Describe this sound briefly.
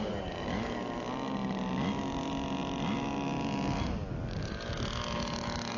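Small two-stroke gas engine of a 1/5-scale RC truck running just after being started.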